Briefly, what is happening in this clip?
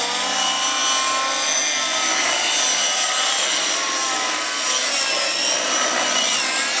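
Radio-controlled model helicopters flying aerobatics: a high, buzzing whine from their engines and rotors that keeps rising and falling in pitch as they swoop and turn.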